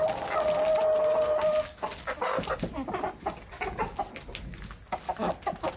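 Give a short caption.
A flock of hens clucking and calling steadily while they eat, over many short sharp clicks of beaks pecking at a plastic feeder.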